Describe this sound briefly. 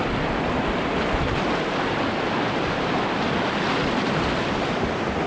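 Whitewater of a river rapid rushing steadily, with wind noise on the microphone.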